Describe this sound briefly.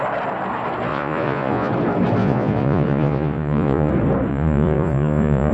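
Loud, continuous jet noise from a JF-17 Thunder fighter's Klimov RD-93 afterburning turbofan as it flies display maneuvers overhead. The level stays steady apart from small dips.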